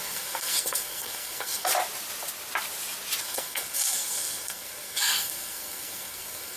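Cardboard template being laid down and slid into place on a sheet of metal: scattered light taps and clicks, then two short scraping rustles about three and a half and four and a half seconds in.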